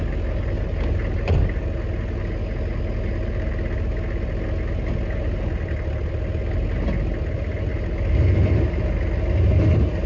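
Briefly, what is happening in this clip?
Pickup truck engine idling.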